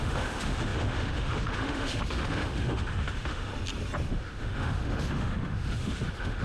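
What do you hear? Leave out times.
Mountain bike riding fast down a dry dirt trail: tyre and trail noise with scattered rattles and knocks from the bike over rough ground, under heavy wind rumble on the microphone.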